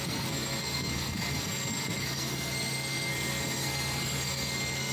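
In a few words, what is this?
CNC machine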